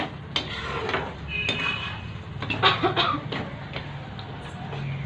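A cooking utensil clinking and scraping against a pan while a paneer curry is stirred, with a handful of sharp knocks at uneven intervals.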